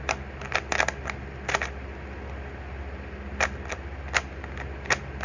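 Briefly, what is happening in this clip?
3x3 Rubik's cube being turned by hand during a solve: irregular sharp clicks and clacks as the layers are twisted, sometimes in quick runs of several, with short pauses between, over a faint steady low hum.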